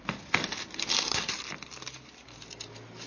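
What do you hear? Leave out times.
Paper and plastic phone packaging crinkling and tearing in irregular bursts, handled and pecked at as the box is unpacked.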